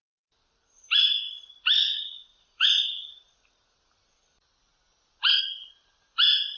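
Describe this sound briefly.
Guianan red cotinga calling.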